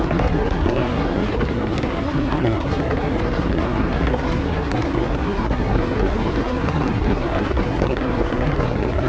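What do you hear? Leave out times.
Harsh noise wall: a loud, dense wall of distorted static that does not change, weighted toward the low end, with no pitch or rhythm.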